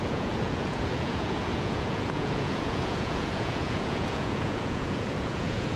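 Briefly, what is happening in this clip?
White-water river rapids rushing steadily, a continuous even noise of churning water.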